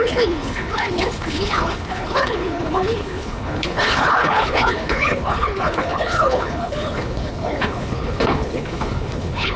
Stroomi Beach Tallinn, Carlo binaural walk
recording from the Sonic Surveys of Tallinn workshop, May 2010
Tallinn, Estonia, 21 May, 16:26